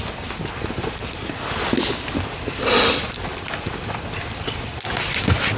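Birch-log torch fire burning, with scattered crackles and pops and a few sharper knocks, about two seconds in and near the end.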